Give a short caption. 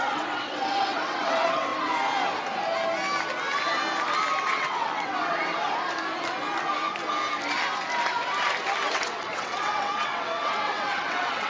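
Ballpark crowd at a softball game: fans' voices calling out and cheering over steady crowd noise, single shouts rising and falling in pitch.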